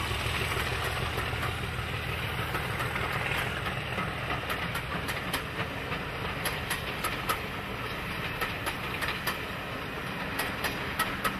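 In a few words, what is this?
diesel train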